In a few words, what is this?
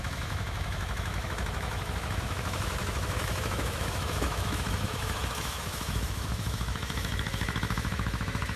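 tractor engine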